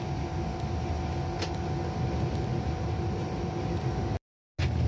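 GE U20 diesel-electric locomotive running steadily while rolling slowly, a low rumble with a steady hum, heard from the front of the locomotive. There is one sharp click about one and a half seconds in, and the sound cuts out briefly near the end.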